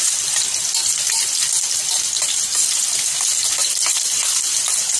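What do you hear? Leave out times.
Sliced red onions sizzling in oil in a steel pan over a wood fire, a steady hiss dotted with frequent sharp crackles. A spoon stirs and scrapes them in the pan.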